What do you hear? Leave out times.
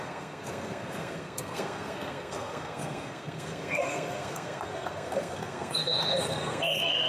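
Wrestling shoes squeaking on the mat in short, high-pitched chirps as two wrestlers hand-fight on their feet.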